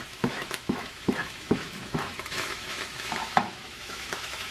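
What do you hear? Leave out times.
Ground beef frying in a skillet as diced tomato is scraped into it.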